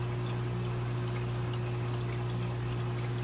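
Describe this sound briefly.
Aquarium water trickling and splashing steadily, as from a running filter outflow or bubbler, over a constant low hum.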